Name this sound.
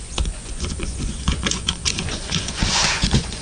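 screwdriver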